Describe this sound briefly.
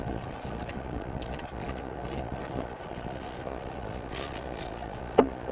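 People eating burritos in a car: faint chewing and foil wrappers crinkling, with scattered small clicks, over a steady low hum inside the car.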